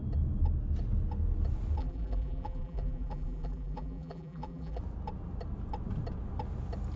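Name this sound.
turn signal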